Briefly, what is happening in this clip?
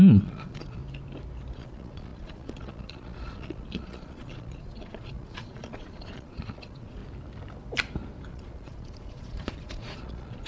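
Close-up chewing of a bite of fried chicken burger on a soft charcoal bun.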